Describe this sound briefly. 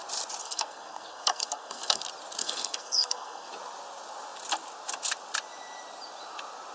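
Tree sparrows and a great tit feeding at a seed tray.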